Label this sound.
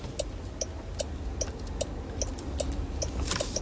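turn signal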